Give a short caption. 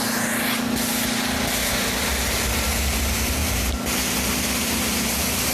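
Carpet steam-cleaning extraction wand spraying and sucking water from carpet as it is pushed and pulled. A loud steady suction hiss rides over the extraction machine's steady hum, and the hiss swells and sweeps in pitch with each stroke of the wand, with a few sharp clicks along the way.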